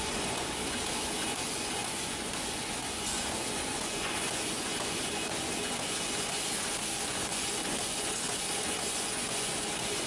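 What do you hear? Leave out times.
Folder gluer running: a steady mechanical hum of its belts and rollers.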